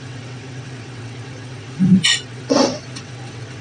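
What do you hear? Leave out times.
Sounds of someone eating, over a quiet room with a steady low hum.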